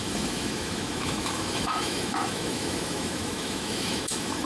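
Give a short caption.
A spoon clinking and tapping against dishware a few times as cooked steak and onion filling is spooned onto a tortilla on a plate, over a faint steady hiss.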